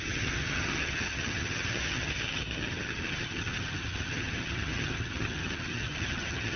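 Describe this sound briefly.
Freefall wind rushing over a helmet-mounted camera: a loud, steady rush with a deep rumble underneath and a hiss on top.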